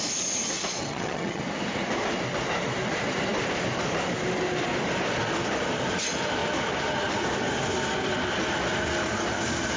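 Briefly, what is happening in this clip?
Electric commuter trains passing at close range: steel wheels clattering over rail joints with wheel squeal, loud and dense.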